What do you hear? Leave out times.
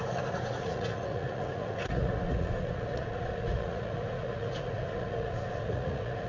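Electric toothbrush buzzing steadily while teeth are brushed.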